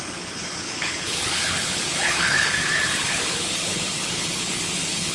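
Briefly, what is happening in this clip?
Industrial palletizing robot arm with a suction gripper handling interior door panels: short high whines from its servo drives as it swings, recurring several times.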